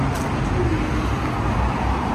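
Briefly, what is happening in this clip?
Road traffic.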